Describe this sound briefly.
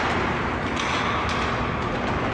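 Youth ice hockey game play in an arena: a steady hiss of skates on the ice and rink noise, broken by several sharp clacks of sticks and puck.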